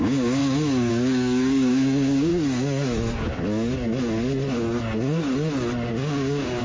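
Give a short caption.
Yamaha YZ250 two-stroke dirt bike engine under throttle while ridden.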